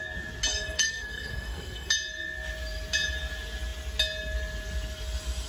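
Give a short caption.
Narrow-gauge steam locomotive No. 14 and its passenger cars rolling slowly into the station: a low rumble with wheels clicking over the rail joints.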